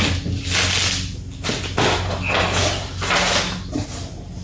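Paper towels and plastic parts packaging rustling as they are handled on a workbench, in several short bursts, with one sharp knock about two seconds in. A steady low hum runs underneath.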